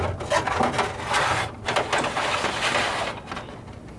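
Electrical wires and a plastic zip tie rustling and scraping as they are fished through the openings of a car hood's inner panel, with many small clicks and taps. It is busy for about three seconds, then quieter.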